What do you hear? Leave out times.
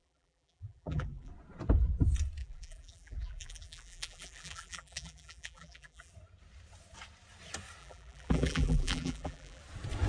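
Handling noise of a person getting into a car seat: rustling with irregular clicks and dull thumps.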